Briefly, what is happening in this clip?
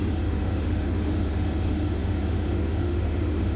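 Hoover Nextra top-loading washing machine on a spin-only cycle, its drum spinning at a steady speed: a constant deep hum with a steady higher tone above it and an even rushing noise, unchanging throughout.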